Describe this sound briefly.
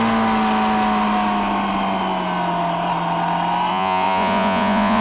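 Suzuki GSX-R sportbike's inline-four engine running hard at high revs, heard onboard with wind rushing over the bike.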